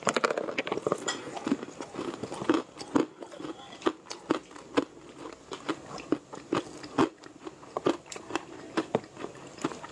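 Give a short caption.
Close-miked crunchy biting and chewing of small, hard, round food pieces.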